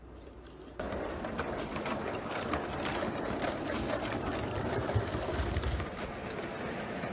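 Gauge 1 live-steam J65 tank locomotive with a wick burner, running close by at the head of a goods train: a rapid, steady mechanical clatter of motion and wheels on the track over hiss. It starts suddenly about half a second in.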